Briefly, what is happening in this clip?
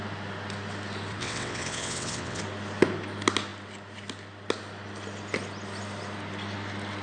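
Cardboard shipping box being opened by hand: tape peeling off, cardboard flaps and paper rustling, with a scatter of sharp cracks and snaps. A steady low hum runs underneath.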